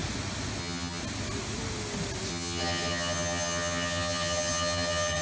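Steady roar and hiss of jet aircraft noise on an airport apron. About three seconds in, a steady high whine joins it.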